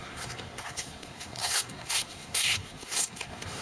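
Fingers picking at and rubbing the wrapper of a Topps Star Wars sticker packet while trying to open it: about four short, crisp rustles in the second half, the loudest a little past halfway.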